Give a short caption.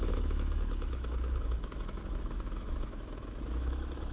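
Enduro dirt bike engine riding a rough singletrack, revving up and down with the throttle under a heavy low rumble.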